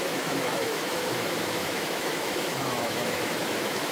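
Steady rushing of a shallow river flowing over rocks, with faint voices in the background.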